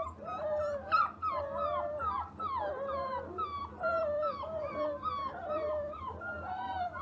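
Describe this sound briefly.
Several young puppies whining and whimpering in protest at being bathed, many short rising-and-falling cries overlapping without a break.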